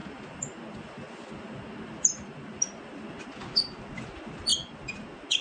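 A series of about six short, high-pitched squeaks with quick pitch slides, from a hex driver turning a bolt out of a paramotor's propeller hub. The first squeak is the loudest.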